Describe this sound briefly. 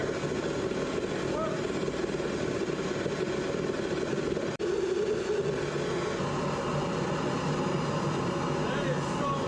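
Home-built tube burner running, a steady roar of forced air and flame through the stainless combustion tube, its fuel fed in at a tangent.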